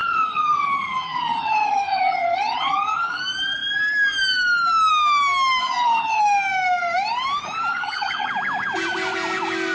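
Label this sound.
fire engine siren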